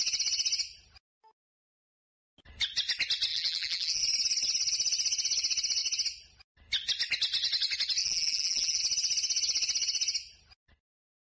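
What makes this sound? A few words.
bird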